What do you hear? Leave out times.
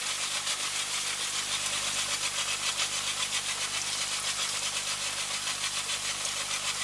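Inshore lifeboat's outboard engine idling steadily with a hiss, and three sharp clicks spread through.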